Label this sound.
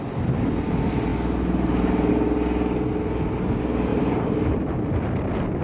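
boat engine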